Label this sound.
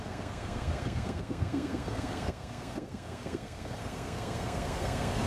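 car tyres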